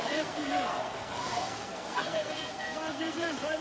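Several voices shouting and calling out over the steady splashing of water polo players swimming in a pool.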